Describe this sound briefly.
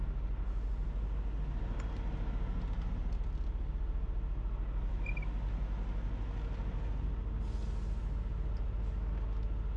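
Diesel engine of a Peterbilt 579 semi-truck running at low speed, heard from inside the cab as a steady deep rumble.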